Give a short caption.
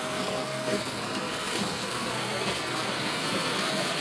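Steady hiss of road and wind noise inside the cabin of a moving Toyota Innova.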